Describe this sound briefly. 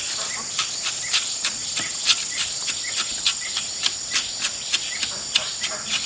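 A steady, high-pitched drone of insects such as crickets or cicadas.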